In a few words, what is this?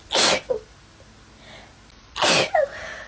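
sneeze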